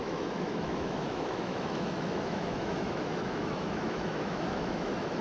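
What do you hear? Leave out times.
Fast, torrential river rushing over rocks and rapids: a steady, loud rush of water.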